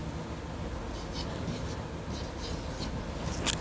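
A marker pen drawn across a whiteboard: a series of faint, short strokes as circles are drawn around words.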